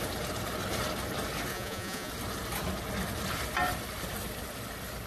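Chopped onions and tomatoes sizzling in a stainless steel pan as they are stirred and scraped with a wooden spoon. A single sharp knock stands out about four seconds in.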